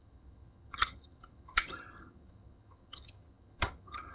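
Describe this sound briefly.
Bent metal coat-hanger wire probing inside the keyway of a Slaymaker warded padlock, feeling for the spring: a few faint, scattered metallic clicks and short scrapes.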